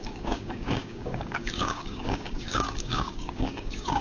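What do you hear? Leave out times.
Crushed matcha ice being bitten and chewed, a dense run of hard, rapid crunches one after another.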